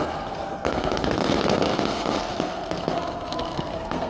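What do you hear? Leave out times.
Fireworks display.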